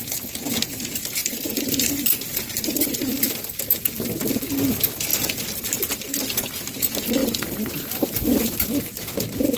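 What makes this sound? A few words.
pigeons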